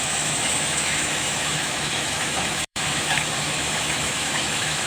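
Steady faint hiss of room and microphone noise, with a brief dropout to silence about three seconds in.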